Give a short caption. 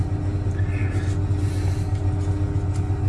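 A teaspoon stirring stock into water in a plastic measuring jug.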